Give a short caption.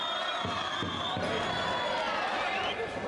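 Indoor futsal play in a sports hall: the ball being struck and thudding on the court a few times, among shouting voices of players and spectators.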